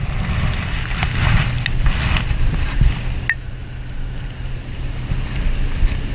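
Low rumble of wind on the microphone with a faint hiss of rain, and a few sharp clicks from a spinning rod and reel being handled, the loudest about three and a half seconds in.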